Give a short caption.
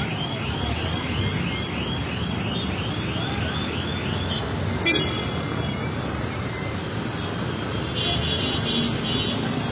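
Road traffic noise: a steady wash of vehicles.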